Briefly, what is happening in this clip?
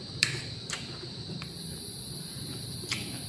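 Eating salad: a handful of short light clicks and crunches as a fork picks at the salad on a plate, with soft chewing, over a steady high-pitched ringing tone.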